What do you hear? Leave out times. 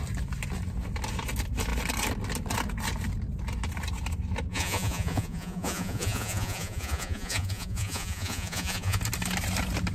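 Paper rustling and crinkling in irregular soft bursts as an envelope and card are opened and handled, over a low steady hum.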